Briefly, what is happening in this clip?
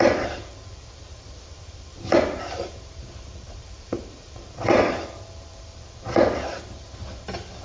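Kitchen knife cutting strawberries into quarters against a chopping board.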